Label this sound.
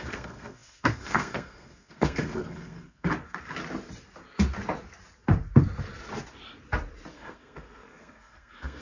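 footsteps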